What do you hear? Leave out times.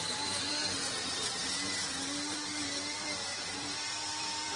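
Homemade remote-control weed trimmer on an RC truck chassis running, its electric motor whining steadily over a high hiss as the cutter spins.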